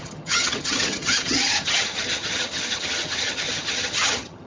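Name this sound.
servo motor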